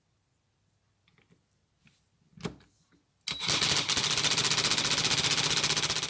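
Cordless impact wrench hammering rapidly for about three seconds as it drives the pulley nut tight on an alternator, then cutting off abruptly. Before it starts, a few small clicks and a knock come from the socket and tool being set on the nut.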